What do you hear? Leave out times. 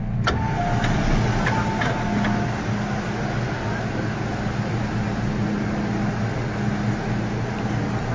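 MTR Kwun Tong line M-train standing at an underground station platform with its doors open, a steady low hum under the noise of passengers moving on and off.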